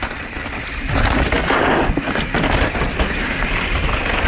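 Mountain bike rolling fast down a dirt and rock trail: tyres crunching over loose ground, with many small clattering knocks and rattles from the bike. It grows louder about a second in.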